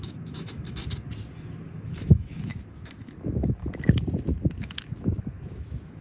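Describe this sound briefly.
Scraping, rubbing and light clicks of hands working tools and parts.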